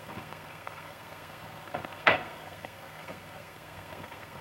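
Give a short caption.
Steady hiss and crackle of an old film soundtrack over a low hum.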